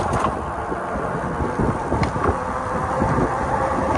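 Steady rush of wind on the microphone and rolling noise from an e-bike under way, with a few sharp clicks or rattles: two near the start, one about two seconds in and one about four seconds in.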